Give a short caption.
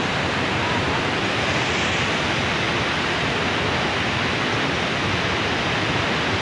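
Steady rushing of a flooded mountain river, muddy water pouring across a wide stony bed.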